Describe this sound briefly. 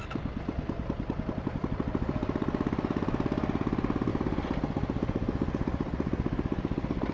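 Road traffic passing.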